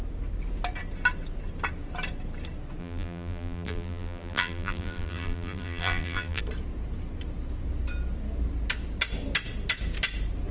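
Light metallic clinks and clicks of pliers working the steel return springs and shoe hardware of a pickup's drum brake, irregular and coming in small clusters, busiest near the end, over a low steady rumble.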